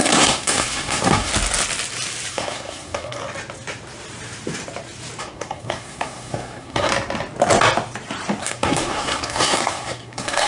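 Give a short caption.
Plastic shrink-wrap being torn and crinkled off sealed Topps Pristine baseball card boxes, with cardboard box flaps being opened: a long series of short rips and rustles with gaps between them.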